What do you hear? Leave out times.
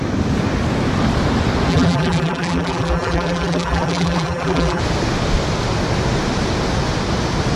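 Whitewater rushing and churning around a small inflatable raft as it runs a rapid, with wind buffeting the microphone.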